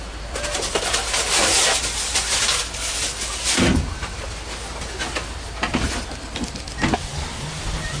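Handling noise on a wooden porch: a woven basket rustling as it is lifted off the wall and shouldered, with one sharp knock about three and a half seconds in. Scattered light taps of footsteps on the wooden boards follow.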